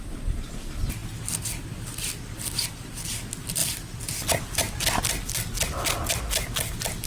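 Knife chopping fresh herbs on a wooden cutting board: soft, irregular cuts at first, then from about halfway a quick, even run of sharp knocks, about four to five a second.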